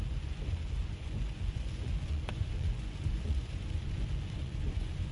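Heavy rain on a moving car and its tyres on the wet road, heard from inside the cabin as a steady low rumble with a hiss above it. A single sharp click comes about halfway through.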